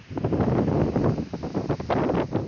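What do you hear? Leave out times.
Wind buffeting the microphone in gusts.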